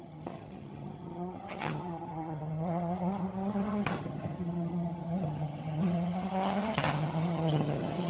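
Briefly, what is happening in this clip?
A World Rally Car's turbocharged four-cylinder engine running hard along the stage, its pitch rising and dropping with throttle and gear changes, with several sharp cracks.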